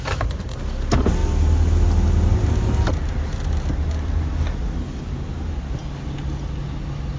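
Car's electric power window motor running for about two seconds as the driver's window goes down, stopping abruptly. A low steady hum continues underneath.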